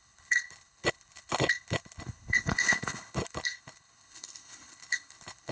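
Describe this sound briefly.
Geiger counter clicking at a slow, irregular rate, about nine clicks, as it picks up radiation from a thorianite specimen.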